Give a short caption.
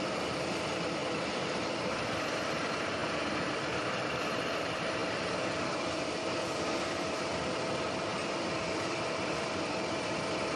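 Milling machine running, its spiral end mill cutting a hexagon flat into a metal fitting on a rotary table.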